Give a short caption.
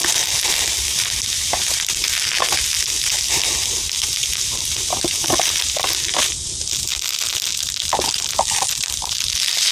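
Close-miked crunching and chewing of a waffle-iron-pressed, fried corn cheese cutlet: a run of crisp crackles from the fried coating.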